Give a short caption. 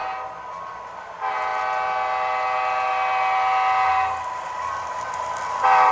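Sound decoder of an HO-scale SD80MAC model diesel (Tsunami 2) sounding its air horn through the model's small speaker in the grade-crossing pattern: long, long, short, long.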